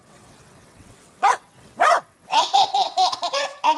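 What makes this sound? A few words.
dog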